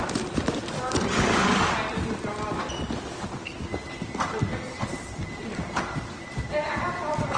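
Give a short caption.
Hoofbeats of a cantering pony on soft sand arena footing, an irregular run of dull strikes.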